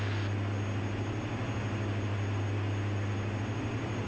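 Diamond DA-42NG's two Austro turbodiesel engines droning steadily at 75% cruise power, heard from inside the cabin.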